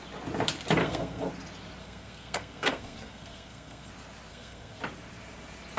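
A few scattered light knocks and clicks as dipped taper candles with wire hangers are handled and set down on a metal baking tray.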